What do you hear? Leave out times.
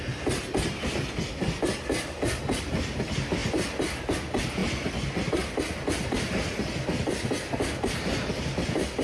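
Freight train hauled by a JR Freight EH200 electric locomotive passing at speed, its wagon wheels clattering rapidly over rail joints.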